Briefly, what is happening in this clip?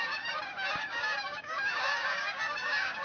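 A large flock of geese calling in flight, many overlapping honks at once.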